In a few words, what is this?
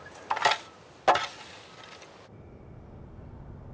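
shovel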